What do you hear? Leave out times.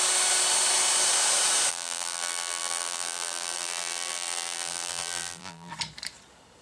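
Handheld wood router running at speed and cutting a P90 pickup cavity through a template into a wooden guitar body, a steady high whine with cutting noise.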